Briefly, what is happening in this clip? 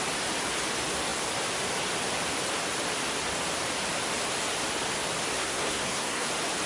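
Heavy rain pouring steadily onto paving and leaves, a dense, even hiss with no thunder.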